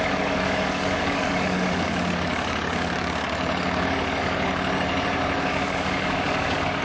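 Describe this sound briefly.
Massey Ferguson tractor engine running steadily while it powers a wheat thresher.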